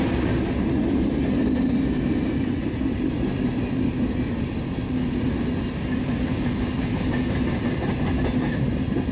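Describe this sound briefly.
Empty coal hopper cars rolling past at speed: a steady rolling rumble with a low drone.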